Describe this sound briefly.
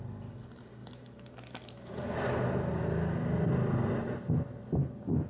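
Aluminium foil crinkling and rustling as it is handled.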